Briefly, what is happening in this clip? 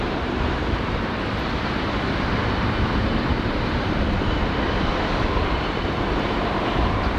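NSW TrainLink XPT diesel power car working, with its engine running loudly and steadily as the train rumbles along the track.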